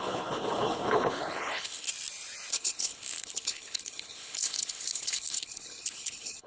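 Small metal parts clicking and clinking in quick, irregular succession as the arbor ends and spacers are worked off a lapidary machine's arbor shaft, after a couple of seconds of steady hiss; the sound cuts off abruptly near the end.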